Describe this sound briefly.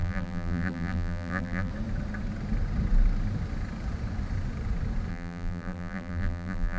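Bicycle rolling over concrete walkways and cracked asphalt: a steady rumble with continual small rattles and clicks.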